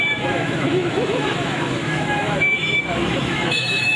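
A procession's mixed street noise: a crowd of voices over motorcycle and car engines. Short high horn toots come near the start and again later, and a long high-pitched tone begins just before the end.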